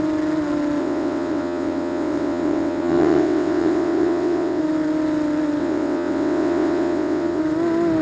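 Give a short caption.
ZMR250 racing quadcopter's motors and propellers whining as heard by its onboard 808 #16 keychain camera, the pitch rising and falling with the throttle.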